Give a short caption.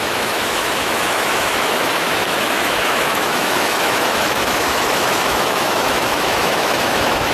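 Lawn sprinkler spraying water, a steady hiss of falling droplets.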